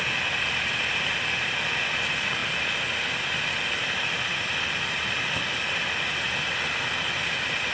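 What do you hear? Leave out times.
A steady, even hiss with no other sound in it.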